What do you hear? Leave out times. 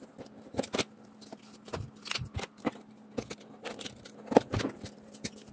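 Irregular sharp clicks and light taps of hard plastic as small PVC sheet parts and a disposable lighter are handled and set down on a cutting mat, over a faint steady low hum.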